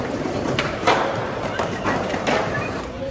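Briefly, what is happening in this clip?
Background voices of people outdoors.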